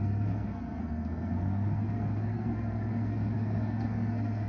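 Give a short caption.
Caterpillar 140M motor grader's diesel engine running steadily under load while grading.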